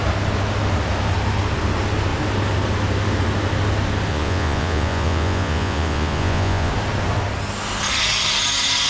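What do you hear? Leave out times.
Steady running of a workshop machine's electric motor.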